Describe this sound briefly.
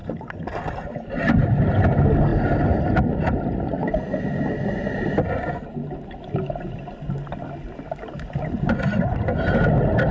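Underwater scraping: a hand scraper grinding and knocking against metal bars as it strips off marine growth, with many sharp knocks through a dense, continuous rumble, over the bubbling of a scuba diver's exhaled breath.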